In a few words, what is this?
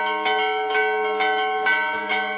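church bell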